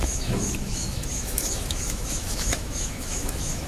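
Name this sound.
chirping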